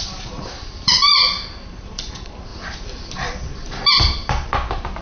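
Shih Tzu puppy letting out short, high-pitched squealing yelps while play-wrestling with an adult dog, once about a second in and again near four seconds, with light scuffling between.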